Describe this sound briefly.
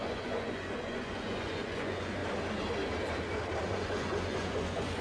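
Freight train of covered grain hopper cars rolling past at speed: a steady rumble and rhythmic clatter of steel wheels over the rail joints.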